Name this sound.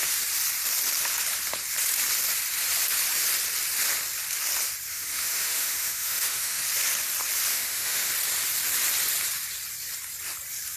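grass rustling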